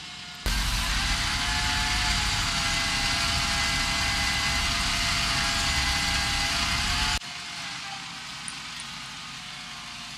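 Engine of a truck-mounted boom crane running steadily. About half a second in, a much louder stretch with heavy low rumble and hiss cuts in, then cuts off suddenly several seconds later.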